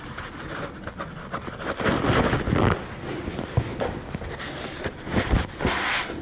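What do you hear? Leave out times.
Shop rag rubbing and rustling as spilled transmission fluid is wiped off a workbench, with a few sharp knocks of parts being handled on the bench.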